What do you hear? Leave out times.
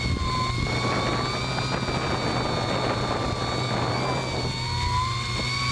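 Carboncore hexacopter's electric motors and propellers whining steadily, heard from a camera mounted on its frame. The pitch drifts up and down with the throttle.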